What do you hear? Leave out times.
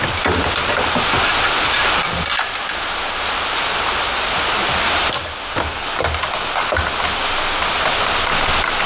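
Steady rain noise, with scattered small clicks and knocks of hands working plastic breather tubes and clips under the hood.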